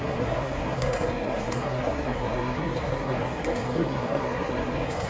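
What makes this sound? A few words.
mouse click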